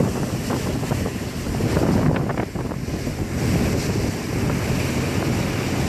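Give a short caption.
Wind buffeting the microphone aboard a ski boat underway, over the boat's engine and the rush of its wake.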